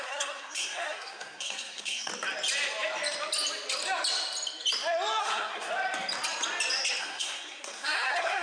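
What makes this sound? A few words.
buzzer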